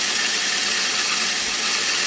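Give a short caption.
Myford ML7 lathe running with a boring tool cutting inside the bore of a steel barrel weight: a steady mechanical noise with a constant high whine.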